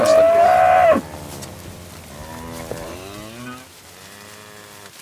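Cows mooing: one loud moo that rises in pitch and then holds, breaking off after about a second and a half, followed by fainter moos from other cows in the herd.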